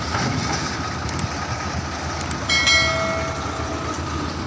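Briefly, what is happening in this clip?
Heavy-haul truck pulling a multi-axle lowboy trailer drives past with a steady engine and tyre rumble on a gravel road.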